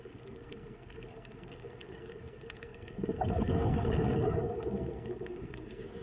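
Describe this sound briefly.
Scuba diver breathing through a regulator underwater.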